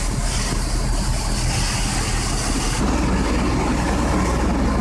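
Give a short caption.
Fire apparatus diesel engines running steadily.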